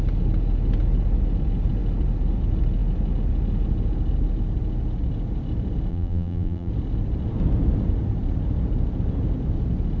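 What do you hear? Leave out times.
Low, steady rumble of a vehicle's engine idling, heard from the vehicle while it stands still.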